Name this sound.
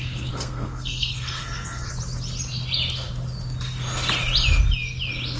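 bow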